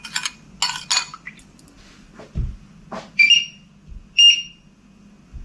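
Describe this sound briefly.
A metal spoon clinking against a ceramic bowl several times.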